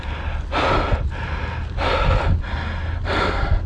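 Mountain biker breathing hard: deep, loud breaths about every second and a half. He is out of breath after a steep climb, his heart rate near its maximum.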